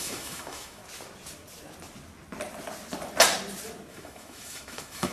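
Longsword sparring: fencers' feet stepping and shuffling on a wooden hall floor, with one sharp clack of the swords meeting about three and a half seconds in that rings briefly in the hall, and a lighter knock near the end.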